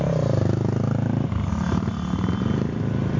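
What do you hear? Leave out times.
A stream of motorcycles riding past at low speed, many engines running together in a steady, loud mix.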